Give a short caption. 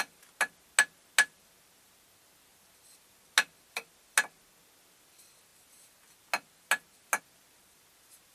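A thin piece of wood tapped by hand.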